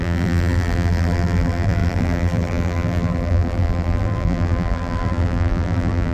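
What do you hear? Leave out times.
Bombardier Flexity 2 tram moving slowly round a curve on street track, a steady low rumble of its running gear and wheels on the rails.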